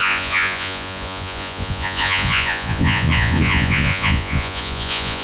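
Bird calls: short, sharp downward chirps, a few single ones and then a quick run of them, with some low thuds underneath partway through.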